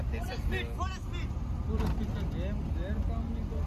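Steady low rumble of a slow-moving car's engine and tyres, heard from inside the vehicle, with people's voices over it.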